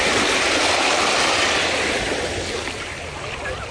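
A shallow wave washing up over sand around the feet and draining back, a rushing hiss that swells to its loudest about a second in and then fades.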